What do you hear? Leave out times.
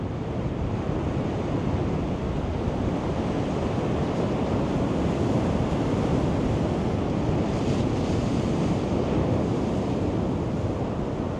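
Surf breaking on a sandy beach: a continuous wash that swells and eases as waves roll in.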